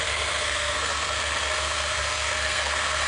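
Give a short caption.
Same Laser 100 tractor's diesel engine running steadily at constant revs while pulling a disc plough through the soil. It grows gradually louder as the tractor comes closer.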